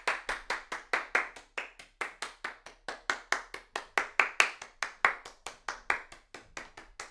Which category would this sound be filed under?
Sound effects > Human sounds and actions